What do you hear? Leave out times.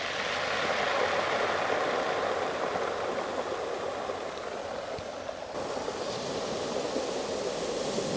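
Sea waves breaking and washing up a shingle beach of small rounded stones, with the backwash pulling the pebbles down with the water. The rush of water swells and eases in slow surges.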